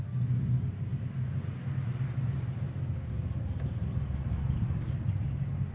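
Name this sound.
engine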